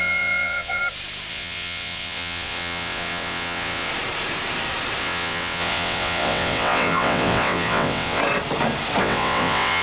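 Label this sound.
steam locomotive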